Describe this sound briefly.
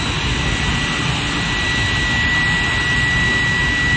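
Steel pipe induction heating line running: a steady high whine from the induction heating coils over a constant machine hum.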